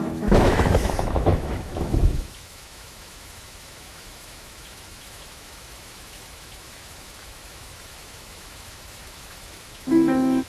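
A loud rumble of thunder for about the first two seconds, then steady rain falling. A short pitched tone sounds near the end.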